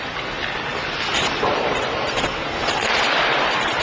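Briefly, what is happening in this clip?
Ice-rink hockey sounds: skate blades scraping the ice in bursts of hiss, with sticks and pucks clacking in many short sharp clicks over a steady background noise.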